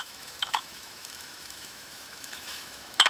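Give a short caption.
Cup and spoon clinking against a stainless steel wok as seasonings are added and stirred in.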